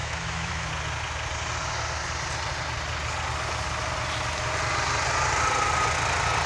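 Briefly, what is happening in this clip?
Off-road vehicle engines, a quad bike and 4x4s, running under load as they drive up out of a water crossing.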